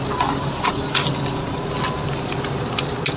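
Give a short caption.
Light footsteps in slippers on rock and a plastic water bottle crinkling in the hand, a few scattered sharp clicks.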